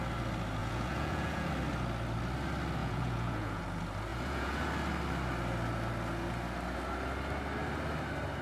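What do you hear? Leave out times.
Kubota M6040SU tractor's four-cylinder diesel engine working under load, pulling a cultivator through deep mud and water.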